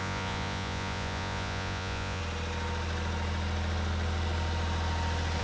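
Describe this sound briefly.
Renault tractor's diesel engine idling steadily, with its bonnet off.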